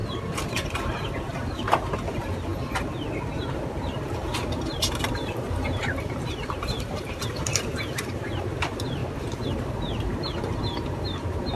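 A small bird chirping over and over, short falling chirps, faint in the background. Light clicks and taps from food being handled on a metal baking tray, the sharpest just after the start and about one and a half seconds in.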